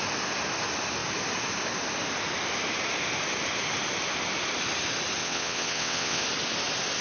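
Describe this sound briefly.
Large waterfall pouring over rock ledges, heard close up: a loud, steady rush of falling water.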